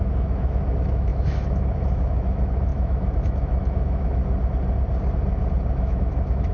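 Semi truck's diesel engine idling: a steady low hum heard inside the cab.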